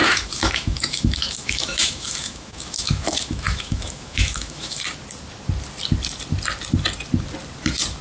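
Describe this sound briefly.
Silicone spatula beating softened cream cheese in a glass bowl: soft wet squishing with irregular taps and scrapes of the spatula against the glass.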